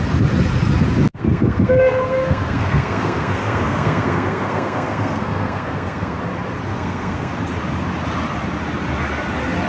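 City street traffic noise with a short car horn toot about one and a half seconds in. The sound cuts out abruptly twice, at edits.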